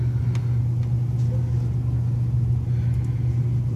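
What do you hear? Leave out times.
Kubota BX25D subcompact tractor's three-cylinder diesel engine running steadily, a low, even drone.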